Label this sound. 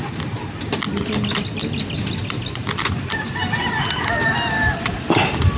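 needle on eggshell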